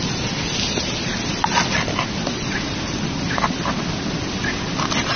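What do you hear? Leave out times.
Knife cutting raw tuna steak on a wooden cutting board, with a campfire crackling. Scattered small clicks and taps sound over a steady hiss.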